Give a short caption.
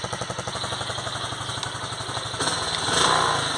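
Honda Biz single-cylinder four-stroke engine idling steadily at an even beat while running on gasoline mixed with a little diesel.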